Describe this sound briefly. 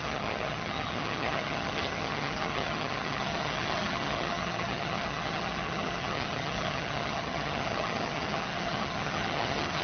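Diesel engines of a Mitrador (Shantui) crawler excavator and dump trucks running steadily at work, with a constant low hum under the machinery noise.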